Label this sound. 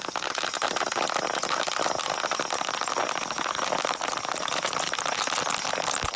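bubble wrap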